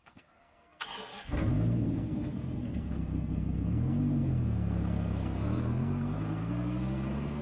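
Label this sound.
car engine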